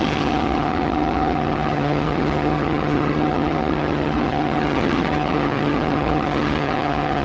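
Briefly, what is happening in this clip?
Steady mechanical drone and hiss of car-park machinery, with a low hum and a higher steady tone running through it.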